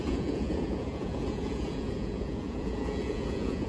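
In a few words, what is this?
freight train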